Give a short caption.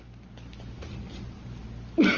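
Three sharp hits, each with a short ringing tail.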